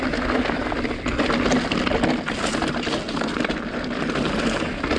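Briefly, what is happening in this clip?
Orbea Occam full-suspension mountain bike descending a rocky trail at speed: tyres crunching over loose stones and rock, with the bike rattling and wind noise on the camera microphone.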